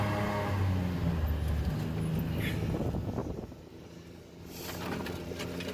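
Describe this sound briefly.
A John Deere Gator utility vehicle's engine, heard from the driver's seat as it drives along.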